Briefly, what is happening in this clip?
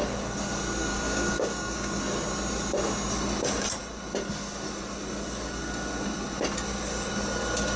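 Wooden spoon stirring thick strawberry-rhubarb jam in a stainless steel pot as it heats toward a slow boil.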